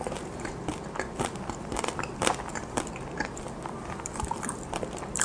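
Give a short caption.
Crunchy chewing of fried, sugar-coated dried chili pepper chips (gochu twigak): a steady run of sharp crisp crackles as they are bitten and chewed.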